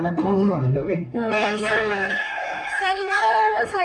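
A rooster crowing: one long call starting a little over a second in and lasting about two and a half seconds.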